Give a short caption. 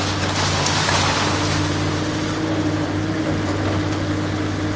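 Kobelco hydraulic excavator's diesel engine running steadily while it tears down a brick building, with crashes of falling masonry and rubble several times.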